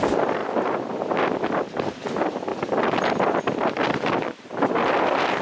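Wind blowing in gusts across the microphone, surging and easing, with a brief drop about four and a half seconds in.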